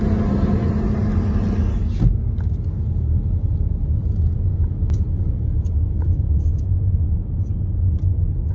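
Steady low rumble of road and engine noise heard inside a moving car's cabin. For the first two seconds a steady hum with a hiss sits on top, then stops suddenly with a click, leaving the rumble and a few faint ticks.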